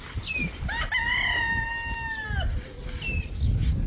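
A rooster crowing once: a single long crow, about two seconds long, starting about a second in, with a sharp rising start, a held middle and a falling end. Short high chirps sound before and after it.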